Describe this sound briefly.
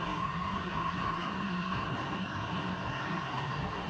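De Havilland Venom's single de Havilland Ghost turbojet running on the ground: a steady high whine over a broad jet rush.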